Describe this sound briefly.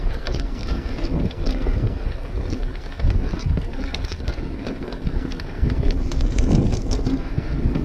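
Mountain bike riding along a rough dirt singletrack: a steady run of tyre noise on the ground with many small rattles and knocks from the bike over bumps and rocks.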